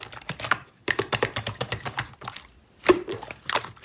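Slime being pressed and squeezed by hand, making many quick, crisp little clicks and pops, with brief pauses between squeezes.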